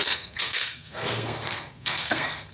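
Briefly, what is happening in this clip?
Metal clinking and rattling as a motorcycle muffler's loose clamp bracket is handled against the exhaust.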